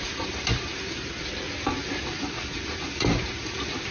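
Parmesan being grated by hand on a stainless steel box grater over a bowl of beaten eggs: a soft, steady rasp with a few sharp knocks of the grater, the loudest about three seconds in.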